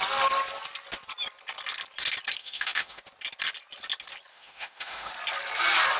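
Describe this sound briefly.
Scattered clicks, taps and knocks as a small plywood box and plastic miniature circuit breakers are handled on a wooden workbench.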